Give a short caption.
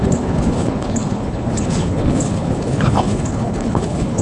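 Dog burrowing its face through deep snow: irregular short sharp snorts and snow crunching.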